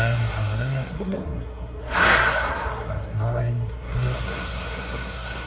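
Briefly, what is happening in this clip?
Deep rhythmic breathing through the mouth during a breathwork round.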